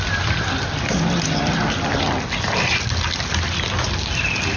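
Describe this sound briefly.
Several cats eating raw fish strips from a plate: many wet chewing and smacking clicks, with a few short cat calls in between.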